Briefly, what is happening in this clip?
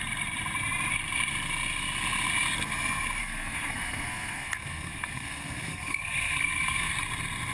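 Onboard sound of a Harley-Davidson police motorcycle's V-twin engine running steadily as the bike rides in formation, with no sharp revs.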